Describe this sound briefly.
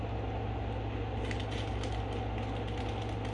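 Steady low room hum.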